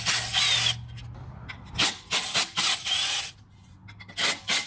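Milwaukee FUEL cordless impact gun hammering in a series of short bursts, with a faint motor whine, as it loosens the clutch pressure-plate bolts on a BMW M62 V8's flywheel.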